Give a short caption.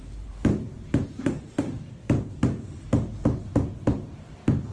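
Rubber mallet tapping a large floor tile down into its sand-cement mortar bed to seat and level it.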